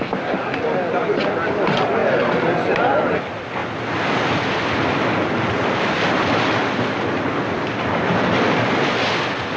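Sea water rushing and breaking along the hull of a sailing ship under way, a steady wash that comes in about three and a half seconds in. Before it, faint murmuring crew voices and a few light knocks.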